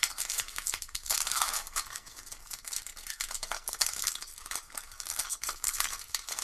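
Foil wrapper of a Pokémon trading card booster pack crinkling and tearing as it is pulled open by hand, a dense crackle of many small crinkles.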